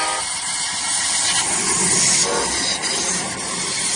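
TriMet MAX light rail train giving a short horn blast as it approaches, then passing close by with the rumble and hiss of its wheels on the rails, loudest about two seconds in.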